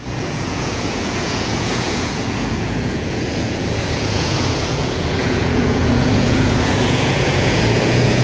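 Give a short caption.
Road traffic: a steady rush of cars passing on a seafront road.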